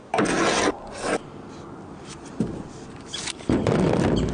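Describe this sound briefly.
Repeated scraping and rubbing of wood handled against the bus's metal roof.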